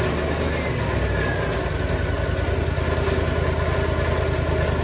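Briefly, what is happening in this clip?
An engine idling steadily, a low hum that swells and fades slightly in strength.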